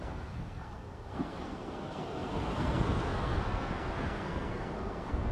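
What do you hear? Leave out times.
Waves breaking and washing through the shallows, with wind buffeting the microphone.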